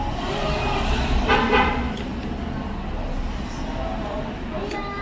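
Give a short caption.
Low, steady traffic rumble from the street.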